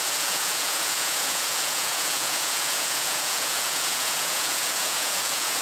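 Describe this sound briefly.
Small waterfall running steadily: an even, unbroken rush of falling water, mostly hiss with little low rumble.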